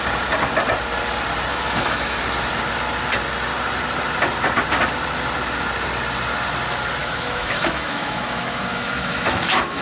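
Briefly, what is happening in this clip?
Caterpillar tracked hydraulic excavator's diesel engine running steadily with a constant humming tone as it digs and loads soil.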